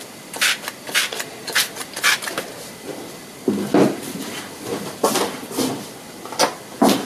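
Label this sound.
spray bottle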